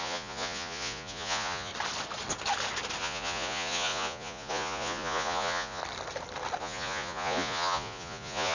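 Aluminium foil crinkling and crackling in irregular bursts as gloved hands fold and crimp it tight around a pork shoulder.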